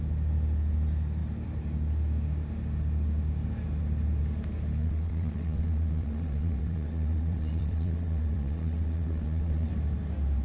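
Steady low drone and rumble of a South Western Railway Class 158 diesel multiple unit running along the line, heard from inside the carriage.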